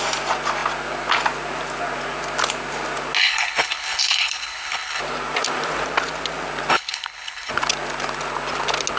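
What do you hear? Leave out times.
Irregular small clicks and short scrapes of a utility knife blade working into a wooden chopstick, with a steel nail being handled and fitted against it. The sharpest, longest scraping comes as a cluster late on.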